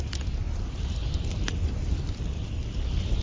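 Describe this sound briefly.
Wood and pine-cone fire crackling: sharp pops scattered irregularly over a low, steady rumble of flames.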